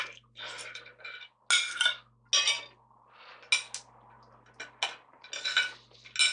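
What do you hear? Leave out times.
Knife and fork clinking and scraping against a plate while food is cut, as scattered sharp clinks that come in quick clusters.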